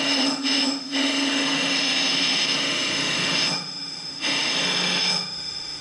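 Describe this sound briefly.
Sustained droning tones, several pitches held together, that drop away briefly a few times before returning.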